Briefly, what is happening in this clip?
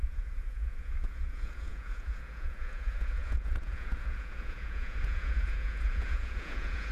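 Wind buffeting a helmet-mounted camera's microphone during a ski descent, a heavy gusting rumble, over the hiss of skis sliding and carving on packed snow that swells and fades with the turns.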